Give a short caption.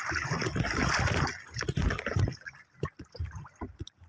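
Sea water splashing and sloshing against a small wooden outrigger boat, with irregular low knocks.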